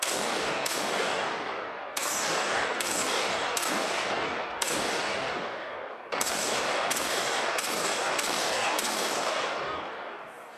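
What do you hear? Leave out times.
Rapid semi-automatic fire from a Bear Creek Arsenal 20-inch AR-15 in 5.56 NATO.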